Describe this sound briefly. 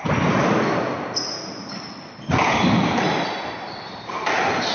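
Squash rally.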